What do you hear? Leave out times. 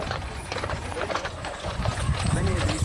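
Hooves of a pair of Shire horses clip-clopping on a paved road as they pull a show wagon past, with voices of onlookers talking around them.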